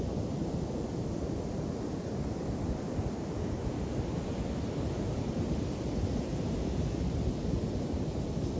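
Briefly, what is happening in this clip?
Pacific surf breaking on a sandy beach: a steady rushing wash of waves, with wind rumbling on the microphone.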